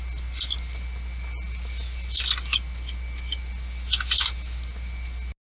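Computer keyboard keys clicking in scattered bursts as commands are typed, over a faint steady low hum; the audio cuts off just before the end.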